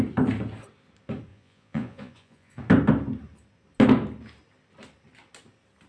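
A series of irregular dull thumps and slaps as hands pat and press soft dough balls in a steel bowl of dry flour. The loudest come right at the start and about two and a half and three and a half seconds in.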